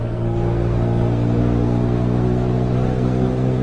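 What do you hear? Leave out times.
Keeway Superlight 125cc motorcycle engine running steadily on the move.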